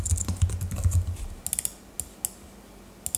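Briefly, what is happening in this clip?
Computer keyboard typing.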